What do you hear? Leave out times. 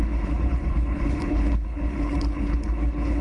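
Steady wind rush buffeting the microphone and tyre noise on asphalt during a fast mountain-bike descent, with a steady hum underneath.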